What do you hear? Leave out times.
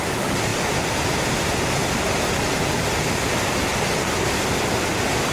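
Muddy floodwater of a storm-swollen creek rushing and churning over rocks, a loud steady rush of water.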